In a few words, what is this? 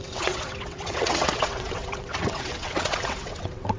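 water splashing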